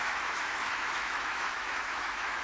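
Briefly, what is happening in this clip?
Audience applauding: dense, steady clapping from a crowd.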